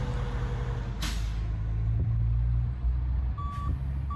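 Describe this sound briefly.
Freightliner Cascadia semi tractor's diesel engine running as it manoeuvres.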